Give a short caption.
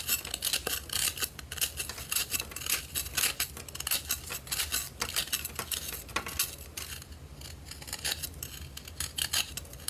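A dry, crumbly green ball being scraped and shaved with the edge of a tool.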